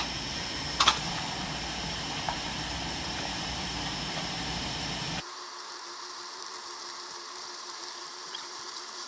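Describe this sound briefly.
A spatula stirring beaten eggs into simmering broth in a saucepan.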